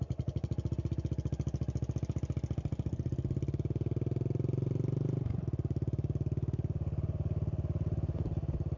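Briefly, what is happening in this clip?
Yamaha SR400's air-cooled 399 cc single-cylinder engine running through a Goods Tapered Cone slip-on muffler: a loud, even train of exhaust pulses.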